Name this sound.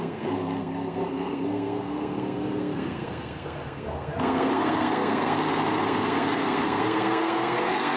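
race car engine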